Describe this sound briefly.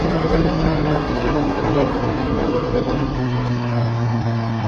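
A road vehicle's engine running at a steady speed.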